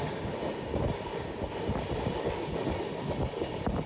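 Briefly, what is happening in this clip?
Train running at speed, heard from aboard: a steady rumble of steel wheels on rail with the clickety-clack of wheels passing over rail joints.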